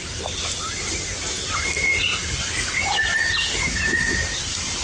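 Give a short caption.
Outdoor woodland ambience.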